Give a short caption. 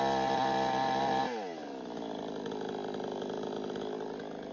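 Petrol chainsaw cutting through a felled tree trunk, running at high revs in the cut.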